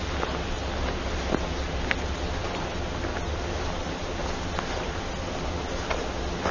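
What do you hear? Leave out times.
Insects chirping at dusk.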